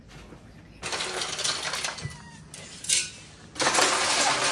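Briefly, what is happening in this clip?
Ice cubes clattering in a freezer drawer's ice bin as they are scooped with a cup, in three spells of rattling.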